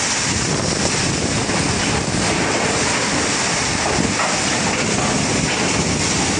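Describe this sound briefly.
Heavy rain falling steadily in a downpour onto corrugated metal roofs and a concrete balcony ledge.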